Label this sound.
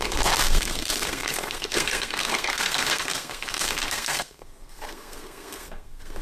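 wrapping paper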